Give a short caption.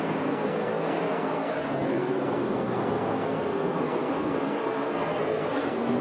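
Engines of a field of dirt-track modified race cars running together on the oval, a loud steady mix of engine notes that waver up and down as the cars circle.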